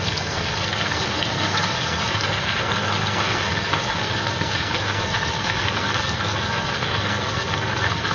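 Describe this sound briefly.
Pieces of tempeh sizzling in hot oil in a saucepan.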